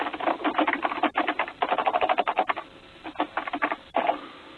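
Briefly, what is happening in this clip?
Computer keyboard typing.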